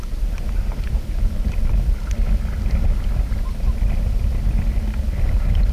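Wind buffeting the microphone of a camera out on the open water in a kayak, a steady low rumble, with faint scattered clicks over it.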